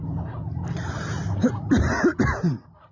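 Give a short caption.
Chukar partridges calling, a continuous run of short, rapid clucking notes.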